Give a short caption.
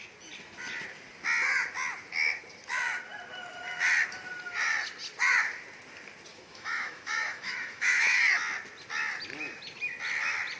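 A flock of crows cawing: many short, harsh calls coming singly and in quick clusters.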